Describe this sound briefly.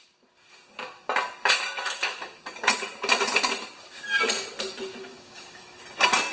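Cover of a Briggs & Stratton Quantum mower engine, carrying the rewind starter, being worked back into place on the engine by hand: a run of clattering knocks and scrapes, some sharp and loud.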